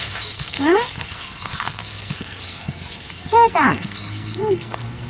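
A corgi whining in short yelps that rise and fall in pitch, a few times, the loudest pair about three and a half seconds in.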